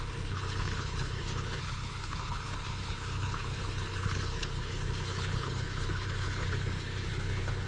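A vehicle engine idling steadily, a low even hum with a faint steady whine above it.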